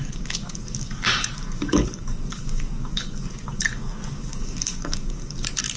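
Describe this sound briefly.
Close-up eating sounds: fried chicken being torn apart by hand and chewed, with a soft crackle of crisp skin and a few sharp clicks.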